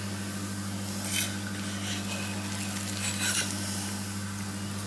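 A steady low hum, with a couple of faint soft scrapes of a metal spatula and knife against a plate as a slice of tiramisu is set down and shaped.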